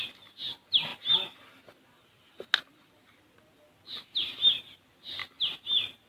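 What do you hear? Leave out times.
Small birds chirping in short, high calls that come in two bouts.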